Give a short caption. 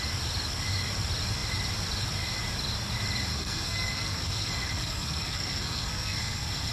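Crickets chirping in a steady night chorus: a continuous high trill with a slower, evenly repeating lower chirp beneath it.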